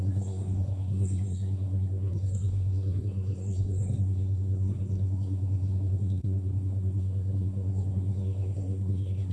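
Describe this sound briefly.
Many small birds chirping and twittering in short, high, sliding calls.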